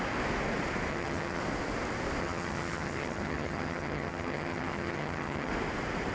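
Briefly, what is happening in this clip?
Steady rush of wind over an onboard camera's microphone on a flying FPV model aircraft, with the drone of its motor and propeller underneath.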